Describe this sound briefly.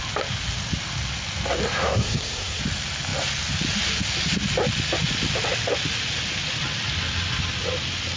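Vegetables stir-frying in a frying pan on a portable gas stove.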